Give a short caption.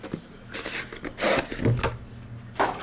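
A sealed trading-card hobby box being opened by hand.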